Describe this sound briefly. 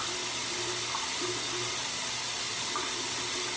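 Steady hiss of running water.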